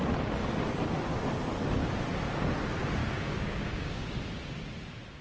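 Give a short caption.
Rough sea waves and wind.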